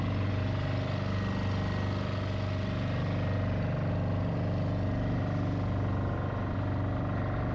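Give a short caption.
Outrigger boat's (bangka) engine running steadily with the boat under way.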